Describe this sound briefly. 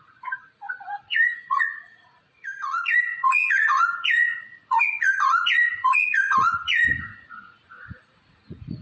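Straw-headed bulbul (cucak rowo) singing its rich, bubbling warble in four fast phrases of sweeping whistled notes, with short pauses between them.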